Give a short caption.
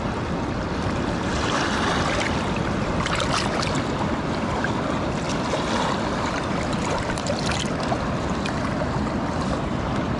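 Shallow sea surf washing steadily.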